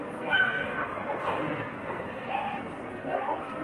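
Dogs yipping and barking over steady crowd chatter. The loudest is a short, sharp, high yip about half a second in, and a few smaller yelps follow later.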